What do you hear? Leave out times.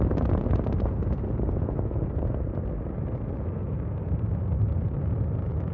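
Saturn V rocket's five F-1 first-stage engines thundering during launch.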